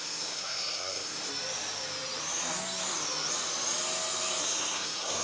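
SNAPTAIN S5C toy quadcopter's motors and propellers whining in flight. The pitch swoops up and down about halfway through and again near the end as the drone adjusts its hover.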